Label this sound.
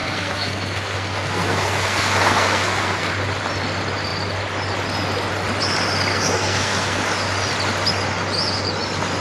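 sea waves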